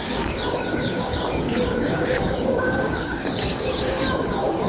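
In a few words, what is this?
birds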